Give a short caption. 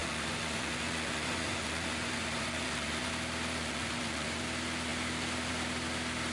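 Steady drone of a Piper Turbo Arrow's turbocharged Continental six-cylinder engine and propeller in flight, heard inside the cabin.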